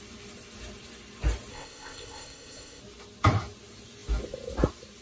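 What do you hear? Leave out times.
A plastic slotted spatula scraping and knocking against a skillet as tomato sauce is stirred into ground turkey. The knocks come irregularly.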